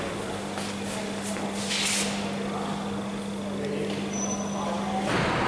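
Low murmur of people talking in a gallery room over a steady low hum, with a short hiss about one and a half seconds in. A sudden loud, noisy burst breaks in near the end.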